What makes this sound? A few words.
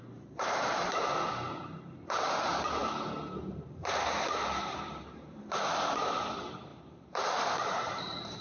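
badminton racket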